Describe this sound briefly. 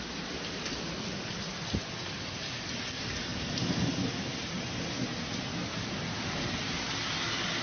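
Heavy rain mixed with hailstones pelting onto paving and foliage: a steady hiss broken by a few sharp knocks, with thunder rumbling.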